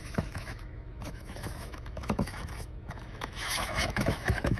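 Cardboard trading-card box being pulled open by hand: a couple of sharp clicks, then the flaps scraping and rustling against each other as they are folded open over the last second and a half.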